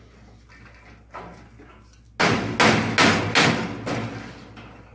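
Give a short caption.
Steel frame of a 1951 Chevy truck bench seat being banged together, its two cut halves driven onto pipe pins before welding: about six bursts of quick, ringing metal knocks with quiet gaps between them.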